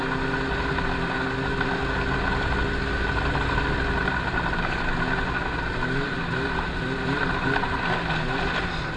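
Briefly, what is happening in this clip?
Snowmobile engine running steadily on the trail, under wind and track noise.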